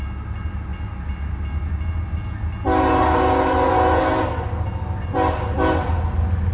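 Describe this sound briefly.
Freight diesel locomotive's air horn sounding at a grade crossing: several blasts.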